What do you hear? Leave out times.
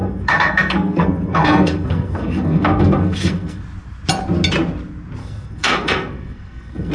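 Irregular metal clunks, clicks and scrapes as a gear transmission is handled and fitted into a 14-inch Delta band saw, over a steady low hum.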